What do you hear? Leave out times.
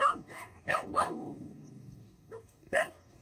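A spaniel barking at a box turtle in short, sharp barks: a single bark.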